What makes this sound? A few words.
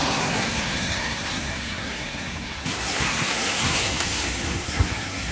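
wind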